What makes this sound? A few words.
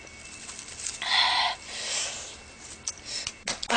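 voice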